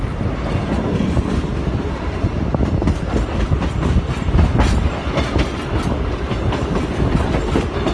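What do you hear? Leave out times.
Railway carriage running along the track: a steady rumble with sharp wheel clicks over the rail joints, heard from the open carriage window.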